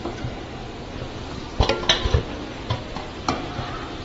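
A slotted metal spoon knocking lightly against a frying pan a few times while fried baatis are lifted out of the oil, the loudest knock about two seconds in, over a faint sizzle of the hot oil.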